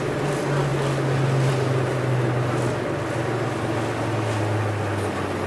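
81-717.5/714.5 metro train running in the tunnel, heard from inside the car: a steady rumble of wheels and tunnel noise. Under it a low motor hum slowly falls in pitch as the train slows.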